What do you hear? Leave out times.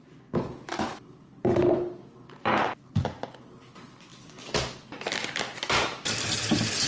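Scattered knocks and clatter.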